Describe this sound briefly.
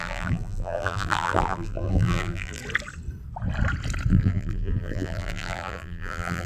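Legs wading through shallow seawater.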